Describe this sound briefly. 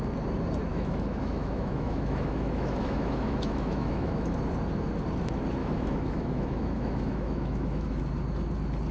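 A boat engine running steadily with a low rumble, under a few faint scattered clicks.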